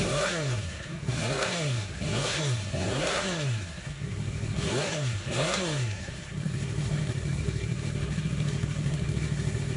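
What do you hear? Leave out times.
Yamaha R1's crossplane inline-four engine idling through an Akrapovic titanium slip-on exhaust.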